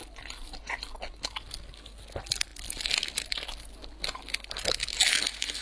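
Close-up crunching and chewing of a crisp fried pastry: a run of sharp crackling crunches, loudest at about two and a half and four and a half seconds in.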